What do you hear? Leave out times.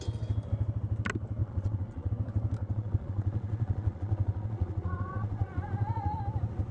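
Side-by-side utility vehicle's engine running steadily.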